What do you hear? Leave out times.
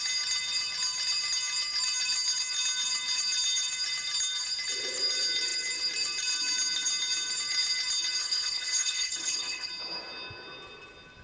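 A cluster of small altar bells rung continuously as the Blessed Sacrament is raised in blessing, the signal of the eucharistic blessing.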